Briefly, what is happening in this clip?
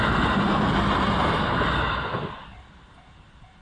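JR East E129 series electric train passing over a level crossing.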